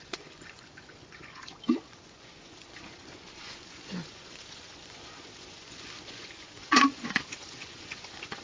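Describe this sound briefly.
A drink poured from an insulated bottle into a cup, with sharp clicks and knocks of the bottle, lid and cup being handled.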